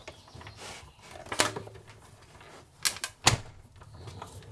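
Manual die-cutting and embossing machine feeding a cutting-plate sandwich with a steel die through its rollers, cutting a wavy border from cardstock. A low steady rumble runs under it, with several sharp plastic clacks, the loudest about one and a half seconds in and around three to three and a half seconds in.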